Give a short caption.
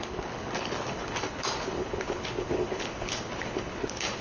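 Dog gnawing on a stick.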